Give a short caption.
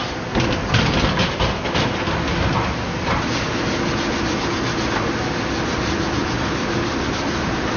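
A metal scrubber rasping over aluminium sheet pans, with scattered knocks and clanks of the pans and racks, over a steady drone of commercial dish-room machinery.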